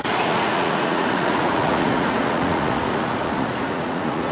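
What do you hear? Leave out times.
Steady road traffic noise, a vehicle going by.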